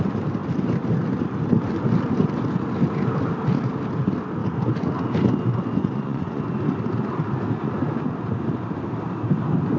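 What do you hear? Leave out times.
Steady wind and road rush from a 2015 Honda PCX150 scooter at highway speed, heard through a handlebar-mounted camera's microphone.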